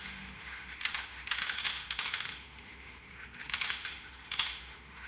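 Marbles clicking and rattling down a plastic marble run, in irregular bursts of clatter with short pauses between.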